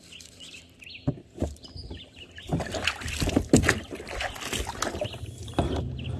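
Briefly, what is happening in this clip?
Scattered knocks, clicks and rubbing from a fly rod and reel being handled aboard a plastic fishing kayak, with birds calling now and then.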